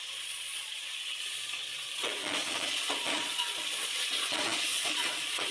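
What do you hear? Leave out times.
Cooking in a pot.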